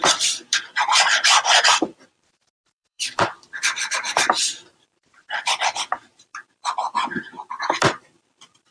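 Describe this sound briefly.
Graphite pencil scratching across sketchbook paper in runs of quick short strokes, with a few sharp ticks among them and brief pauses between the runs.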